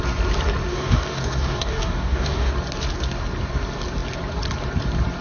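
Nylon bottom net paying out through the hands, its mesh and floats rustling with scattered light ticks, over a steady low rumble.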